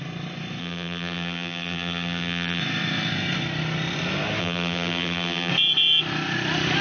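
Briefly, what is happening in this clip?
Motorcycle loader rickshaw's small engine running steadily, growing louder as it comes closer.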